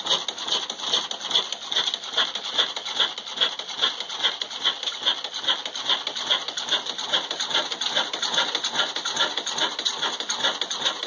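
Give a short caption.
Shareef-built slow-speed 'black' diesel engine of the Ruston Hornsby type, rated 18 horsepower at 250 rpm, running steadily with an even, repeating beat and a dense mechanical clatter.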